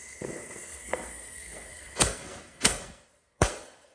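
Consumer fireworks cake firing: a hissing fuse with a few small pops, then five sharp bangs about half a second to a second apart, the last two almost together.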